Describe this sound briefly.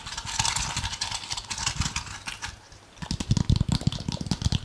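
Fast ASMR tapping and handling sounds: a dense run of rapid clicks and taps.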